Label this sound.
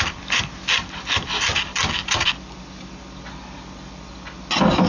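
kitchen knife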